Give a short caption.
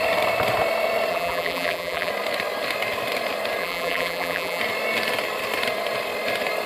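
Moulinex electric hand mixer running steadily, its twin beaters whipping butter and condensed milk into a cream in a plastic bowl.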